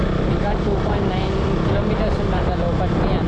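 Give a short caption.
Sport motorcycle's engine running as it is ridden, heard with wind on the microphone.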